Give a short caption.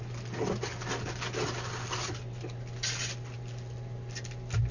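Foil-wrapped trading-card packs rustling and crinkling as they are handled and sorted by hand, with cardboard boxes shifted on the table, over a steady low hum.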